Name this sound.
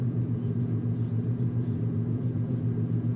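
hum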